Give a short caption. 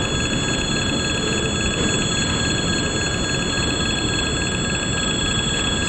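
Railway level-crossing warning bell ringing without a break, over the rumble of freight container wagons rolling past on the track.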